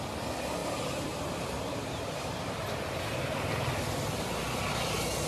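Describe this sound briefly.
Steady outdoor street ambience: a continuous rumble of traffic noise with no single sound standing out.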